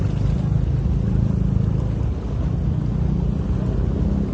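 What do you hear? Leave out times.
Steady low ship's engine rumble mixed with wind buffeting the microphone and the wash of water.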